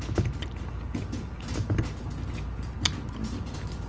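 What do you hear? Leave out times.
Close-miked eating of poutine: chewing and wet mouth sounds, with a metal fork clicking and scraping against a ceramic baking dish. Small clicks come irregularly throughout, with a few sharp louder ones.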